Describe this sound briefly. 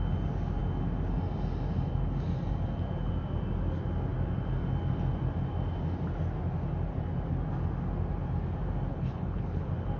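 Deep, steady rumble of large marine diesel engines from a tug working against a container ship's hull, with a faint thin high whine over parts of it.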